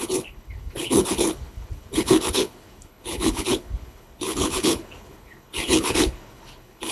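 Hand sharpening of a 1.5 mm steel-wire eel-hook point against a flat abrasive grinding stone. Seven rasping strokes come about one every second, each pushing the point flat along the stone to grind a taper.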